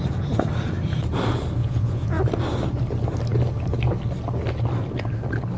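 Boxer mother licking and chewing at her newborn puppy, a run of short wet licking and mouthing clicks as she cleans it and works off the amniotic sac. A brief squeak from the puppy comes about halfway through, over a steady low hum.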